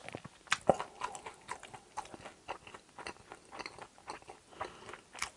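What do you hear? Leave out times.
A person chewing crunchy food close to the microphone, with many sharp, irregular crunches and bites.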